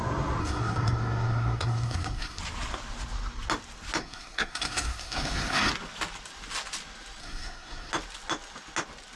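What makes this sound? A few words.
knife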